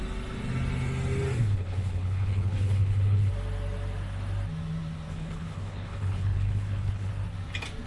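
Ford Coyote 5.0 V8 in a 1976 F-150, heard from inside the cab: a steady low engine note that drops in pitch about one and a half seconds in, then settles to idle. It cuts off shortly before the end.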